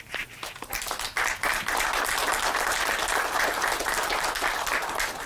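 Audience applauding: a few scattered claps at first, filling out into steady applause about half a second in, then dying away near the end.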